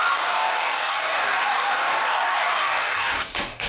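Audience applause, starting suddenly and dying away about three and a half seconds in. A low hum and a few short knocks follow near the end.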